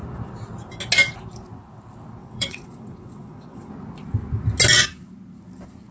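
Metal spoon clinking against a stainless steel pot and a glass baking dish while syrup is ladled out: a few light clinks, the loudest about five seconds in. Before the clinks there is soft handling as a crepe is pressed into the dish.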